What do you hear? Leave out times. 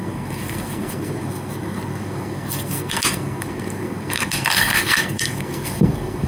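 Sharp clicks and knocks of a Glock 26 9mm pistol being stripped by hand: its slide, parts and polymer frame clicking and sliding together.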